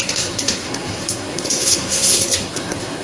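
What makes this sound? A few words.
handling noise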